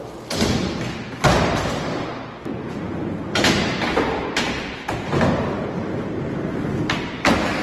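Skateboard rolling on a smooth concrete skatepark floor, its wheels giving a steady rough rumble, broken by several sharp knocks and thuds as the board pops, lands and strikes ramp and ledge edges.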